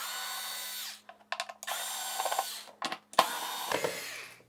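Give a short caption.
Cordless electric screwdriver backing screws out of a plastic module housing.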